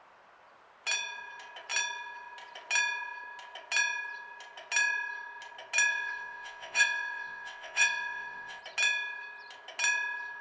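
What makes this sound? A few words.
crossing bell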